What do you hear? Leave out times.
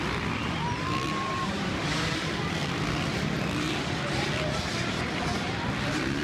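Several dirt bikes racing on an arenacross track, their engines revving up and down over and over, mixed together in a steady loud drone.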